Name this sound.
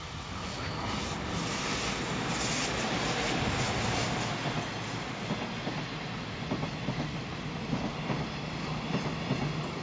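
freight train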